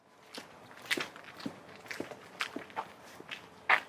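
Footsteps: a series of sharp, separate steps, about two a second, the loudest near the end.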